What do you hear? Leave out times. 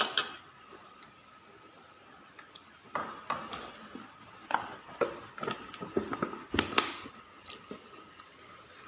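Metal spoons clinking against a ceramic bowl and plate.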